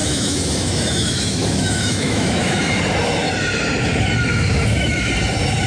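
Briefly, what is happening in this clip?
Double-stack intermodal freight train rolling past close by: steady rumble and clatter of the well cars' wheels on the rails.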